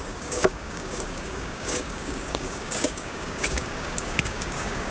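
Steady hiss of rain falling in the forest, with a few scattered light knocks and rustles as a log is handled and a rope is worked around it.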